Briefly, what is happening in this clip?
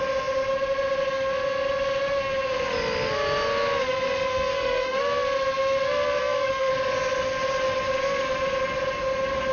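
Motors and propellers of a 250-size racing quadcopter, heard from on board: a loud, steady high whine whose pitch dips and comes back several times as the throttle changes.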